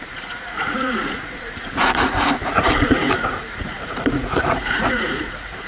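Wooden oar of a river boat stroking and splashing through the water, with two sharp knocks about a third of a second apart a little after the middle.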